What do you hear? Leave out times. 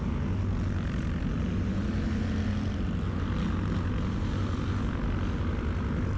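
ATV engine running as the quad is ridden across sand.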